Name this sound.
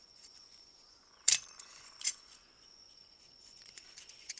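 power tool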